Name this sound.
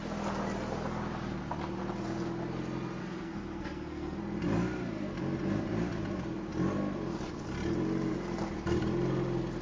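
car engine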